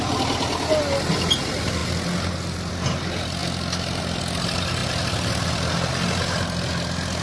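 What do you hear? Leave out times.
Diesel tractor engines running steadily under load: a Sonalika DI 750 III hauls a loaded sand trolley through soft, rutted sand, with a Powertrac tractor running close behind.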